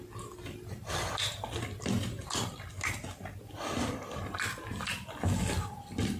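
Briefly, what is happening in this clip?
Close-up mouth sounds of a man eating rice and fried fish by hand: chewing.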